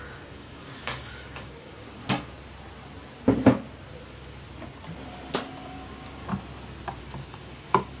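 Scattered short clicks and knocks of hand-handled parts on a plastic base board, about eight in all, the loudest a double knock about three and a half seconds in, over a steady low hiss.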